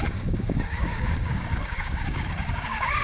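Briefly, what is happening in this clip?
Fast radio-controlled electric boat's motor and propeller whining.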